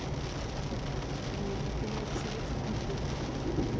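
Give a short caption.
Heavy downpour pelting the car's windshield and body, heard from inside the cabin as a dense, steady hiss.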